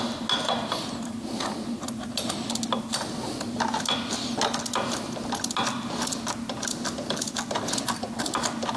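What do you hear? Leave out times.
Small hand ratchet clicking in quick, irregular runs as a bolt is turned by hand, with occasional sharper knocks of tool on metal. A steady low hum sits underneath.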